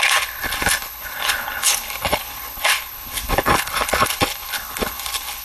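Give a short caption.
Plastic clicks and taps of a marker being put down among other markers.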